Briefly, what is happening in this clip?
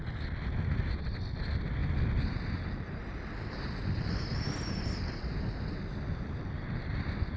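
Onboard sound of a small electric RC model plane in flight: wind buffeting the camera's microphone over the high whine of the motor and propeller.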